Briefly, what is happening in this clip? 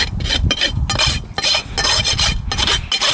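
A few sharp hammer taps.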